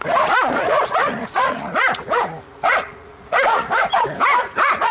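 Dogs play-fighting, barking in quick short barks, about a dozen of them one after another.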